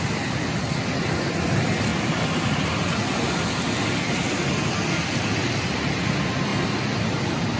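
Steady outdoor traffic noise, an even low rumble with hiss and no distinct events.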